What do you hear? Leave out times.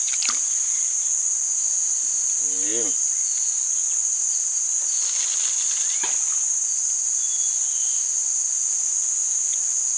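Insect chorus, a loud, steady, high-pitched drone.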